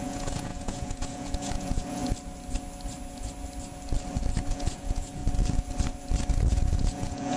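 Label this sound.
drilling machine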